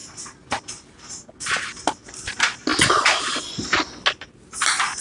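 A person drinking ice water from a stemmed glass, with a string of soft gulps and small clicks of swallowing. The glass is set down near the end, with a few sharper knocks.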